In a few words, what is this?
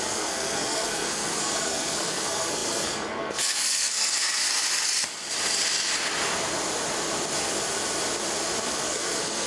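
plasma cutter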